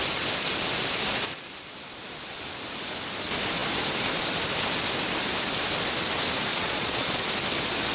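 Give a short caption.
Steady, loud hiss of a high-speed CNC milling machine cutting NAK80 mold steel with a small ball-nose end mill at 16000 rpm, with air or coolant blowing from nozzles at the cutter.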